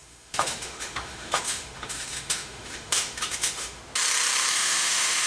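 Stainless steel exhaust tubing clanking and clinking, a run of sharp metal knocks as the sections are handled and fitted. About three and a half seconds in, a loud steady hiss starts and cuts off abruptly a second and a half later.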